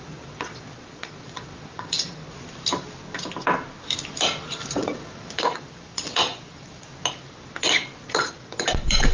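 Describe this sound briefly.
Metal forks clicking and scraping against a glass baking dish while pulling boiled chicken off the bone, in scattered, irregular clicks with short quiet gaps between.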